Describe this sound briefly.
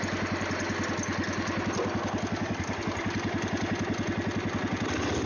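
Wheel Horse C-81 garden tractor's Kohler K181 single-cylinder engine running steadily while the tractor is driven.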